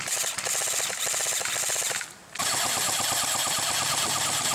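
Airsoft rifles firing on full auto: a rapid burst lasting about two seconds, a short break, then a longer stream of fast shots.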